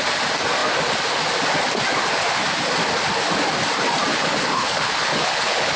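Light rain falling: a faint, steady hiss with a few soft ticks of drops.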